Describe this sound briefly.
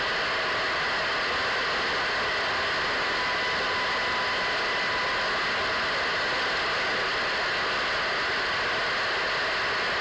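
Radio static: a steady hiss of an untuned radio.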